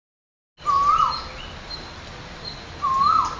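Dead silence, then about a second in outdoor background noise cuts in with a bird calling: a short whistled note that rises and then dips, heard twice about two seconds apart, with fainter chirps from other birds higher up.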